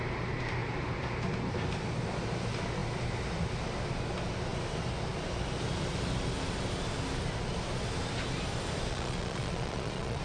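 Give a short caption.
Steady running noise inside an MTR Tung Chung line A-train (Adtranz-CAF electric multiple unit) car in motion: a continuous low rumble of wheels on rail with a faint high whine that comes and goes.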